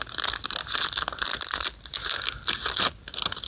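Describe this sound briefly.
A black-and-white street cat eating treats, with faint, irregular crunching and chewing sounds in quick runs broken by short pauses.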